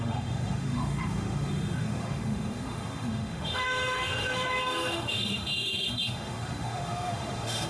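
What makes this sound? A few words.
car horn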